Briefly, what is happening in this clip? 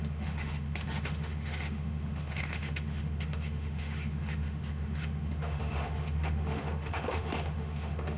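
Corrugated cardboard being folded, creased and pushed into place by hand: scattered crinkling and scraping.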